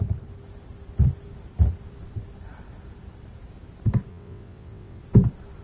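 Keyboard keystrokes and mouse clicks picked up by the microphone as short, dull thumps at irregular intervals, a quick cluster at first and then single ones, over a faint steady hum.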